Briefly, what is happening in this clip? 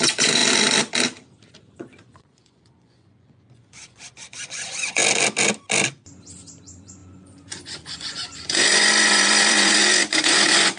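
Cordless impact driver driving screws into pine deck slats, running in four short bursts.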